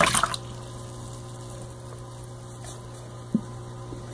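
Glue-and-water mixture poured from a squeeze bottle into a plastic cup: a short splash in the first half second. After that, only a steady low electrical hum, with a faint tap about three and a half seconds in.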